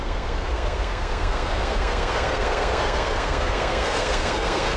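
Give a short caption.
Raptor engines of SpaceX Starship Booster 7 in a static fire, heard from a distance: a deep rumble under a rushing roar.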